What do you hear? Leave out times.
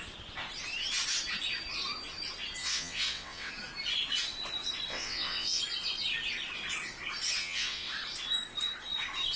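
Pet thrushes calling: a steady scatter of short chirps and clicking notes.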